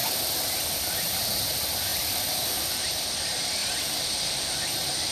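Steady, high-pitched shrilling of insects such as crickets or cicadas, with a regular pulsing in its highest part from about halfway through.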